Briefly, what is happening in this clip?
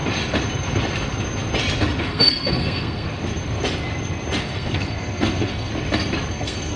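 Loaded freight hopper wagons rolling past, their wheels clattering over the rail joints with repeated clicks, while thin high-pitched wheel squeal comes and goes.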